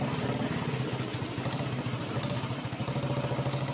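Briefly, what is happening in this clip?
Motorcycle engine running with a rapid, even pulsing.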